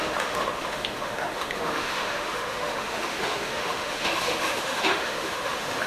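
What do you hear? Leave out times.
Metal ladle scooping green vegetable stew from a steaming pot and pouring it into a ceramic plate, with liquid splashing and dribbling.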